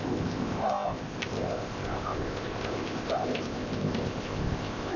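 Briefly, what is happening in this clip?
Heavy rain pouring down.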